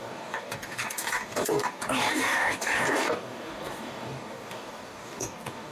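Clicks and clatter of a small metal hand tool and wires being handled. There is a run of sharp clicks and short rattles through the first half and a single click near the end.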